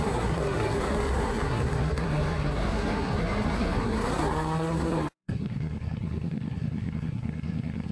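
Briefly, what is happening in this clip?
2009 Yamaha R1's crossplane inline-four engine heard from on board while riding, its note rising and falling with throttle and gear changes.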